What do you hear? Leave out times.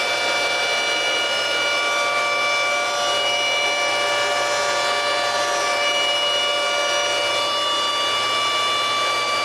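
Bitmain Antminer S9 SE Bitcoin miner's cooling fans running steadily: a loud, even rush of air with several high, steady whining tones over it.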